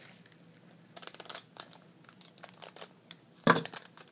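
Foil blind bag crinkling and crackling as it is handled and opened, in scattered bursts starting about a second in, with one louder sharp crackle near the end.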